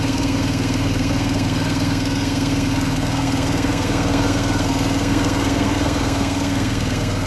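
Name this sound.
scooter engine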